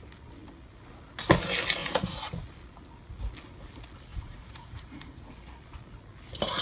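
A spoon spreading and patting soft mashed potato across a pâté chinois in an aluminium foil tray, with quiet squishing and light scraping. There is a brief louder scrape about one and a half seconds in and another near the end.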